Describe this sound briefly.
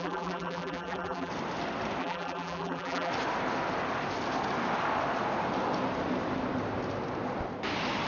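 Wind buffeting the camera microphone while cycling.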